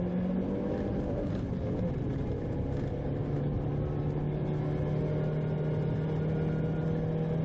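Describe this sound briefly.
Mitsubishi Pajero Mini engine heard from inside the cabin, pulling steadily along a snowy road.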